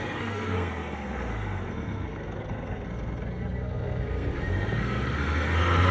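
Mitsubishi FE 3.0L diesel engine running steadily, its low exhaust note swelling louder twice.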